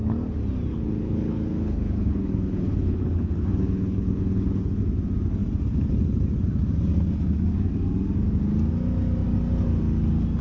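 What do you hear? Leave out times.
ATV engine running under riding load, its pitch rising and falling several times as the throttle is worked.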